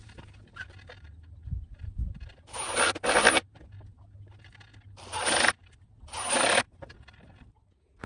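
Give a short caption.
Cordless impact driver running in six short bursts, driving screws that fasten hinges to a wooden cabinet door.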